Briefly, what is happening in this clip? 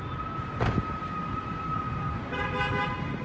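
Vehicle horns honking in street traffic.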